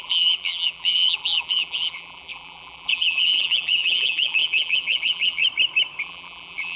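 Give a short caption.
Ospreys calling: fast runs of sharp, high whistled chirps, with slower single whistles that rise and fall in between.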